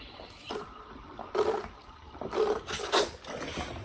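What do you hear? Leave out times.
A man gulping water from a plastic sports bottle.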